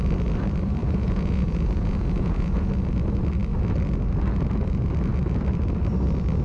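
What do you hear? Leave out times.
Steady, loud wind noise on the microphone of a camera moving at speed, mostly a low rumble with an even rush above it.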